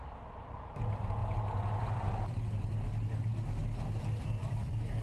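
A vehicle engine idling, a steady low rumble that comes in abruptly about a second in, after a stretch of quieter outdoor noise.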